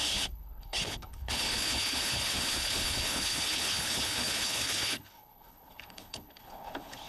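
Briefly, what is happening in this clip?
Cordless drill running at speed as it bores through a metal strip, with a steady whine.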